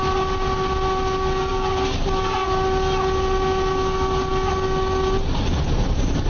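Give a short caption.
WAP-5 electric locomotive's horn heard from inside the cab.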